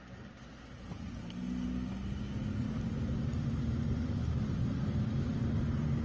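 A car's engine and road noise building up as a car pulls away and gathers speed: quiet for about a second and a half, then a low engine drone that grows steadily louder.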